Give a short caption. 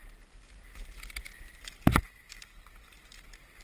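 Hunters pushing on foot through tall dry bracken and twigs: rustling, swishing vegetation and small snaps.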